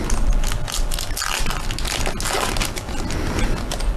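A trading card pack's wrapper being torn open and crinkled by hand, in rustling bursts, loudest about one and a half and two and a half seconds in.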